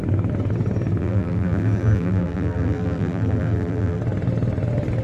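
A small engine running steadily, giving a low hum with a rapid, even pulsing.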